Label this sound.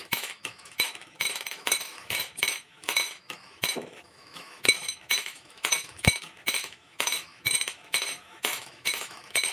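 marbles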